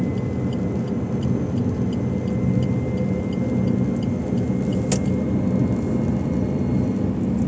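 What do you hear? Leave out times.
A car driving at highway speed.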